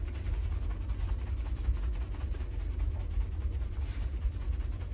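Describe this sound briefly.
Fingers vigorously scrubbing a shampoo-lathered head of hair: a continuous squishy, crackling rustle of foam worked through wet hair, with a constant low rumble underneath.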